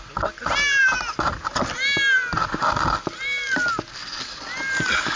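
A cat stranded high in a tree meowing, four drawn-out meows about a second and a half apart, each falling in pitch at its end. Rustling and knocking as it is grabbed run between the calls.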